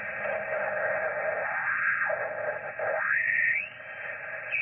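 Yaesu HF transceiver's receiver on upper sideband in the 20 m band, giving out a steady hiss of band noise while the tuning dial is turned. A garbled signal swells and fades about two seconds in, and another slides up in pitch a little after three seconds as the dial sweeps past stations.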